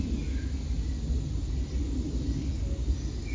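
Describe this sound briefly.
Steady low outdoor background rumble.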